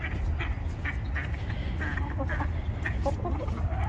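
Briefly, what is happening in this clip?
Several backyard chickens clucking in short, scattered calls, with light clicks among them.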